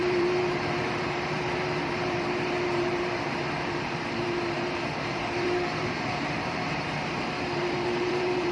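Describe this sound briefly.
Steady ship engine-room machinery noise: a constant mechanical hum with a steady tone that fades in and out.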